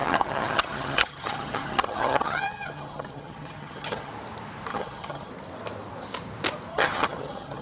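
Skateboard wheels rolling on a concrete bowl, with scattered clicks and knocks from the board and trucks. A short voice call rises and falls about three seconds in, and a brief loud noise comes about seven seconds in.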